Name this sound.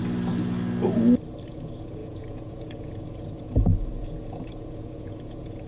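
aquarium water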